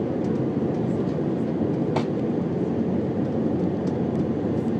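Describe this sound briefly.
Airbus A330 cabin noise while taxiing: a steady low rumble of the idling engines and rolling airframe, with a few light knocks.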